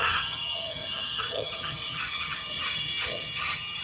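GSE 009 cordless electric hair clipper running with a steady buzz as it trims beard hair along the jaw and under the chin.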